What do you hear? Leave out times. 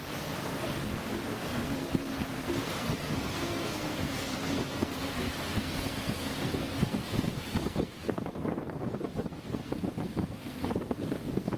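Wind buffeting the microphone over the wash of the sea around a boat.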